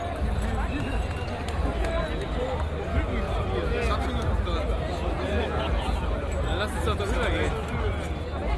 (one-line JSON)
{"title": "kreuzberg, kotti, mayday", "date": "2009-05-01 23:30:00", "description": "01.05.2009 23:30 may day party and demonstration against capitalism & co.\npolice fighting with the left wind black block", "latitude": "52.50", "longitude": "13.42", "altitude": "43", "timezone": "Europe/Berlin"}